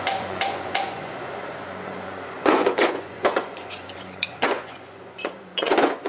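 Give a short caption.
Hammer striking an old injector used as a drift, pressing a new injector sleeve into a D110 engine's cast cylinder head.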